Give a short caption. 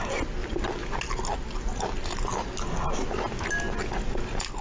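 A person eating wide noodles close to the microphone: chewing and small wet mouth clicks.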